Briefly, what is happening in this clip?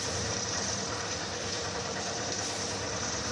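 Engine of a portable drum concrete mixer running steadily, its drum turning as it mixes concrete.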